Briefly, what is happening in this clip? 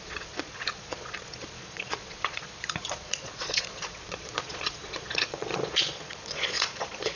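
A person chewing and biting into spicy papaya salad with raw shrimp.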